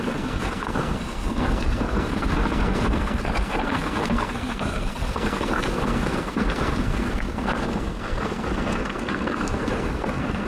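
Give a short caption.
Wind buffeting the microphone of a mountain bike's on-board camera as it rolls fast down a rocky gravel trail. Tyres crunch over loose stones, and the bike gives off scattered clicks and knocks as it rattles over bumps.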